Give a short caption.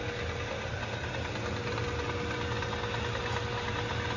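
Steady hum of running machine-shop machinery.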